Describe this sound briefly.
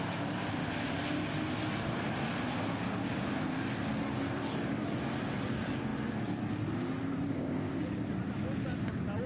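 A pack of V8 dirt-track stock cars racing, their engines running loud and continuous, the pitch rising and falling as they throttle through the turns and past.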